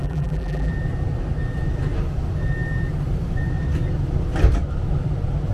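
Tram door-closing warning: four short high beeps about a second apart, then a brief hiss and thud as the doors shut, over the tram's steady low rumble.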